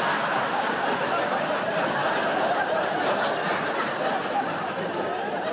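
Large audience laughing hard, the laughter easing off slightly toward the end.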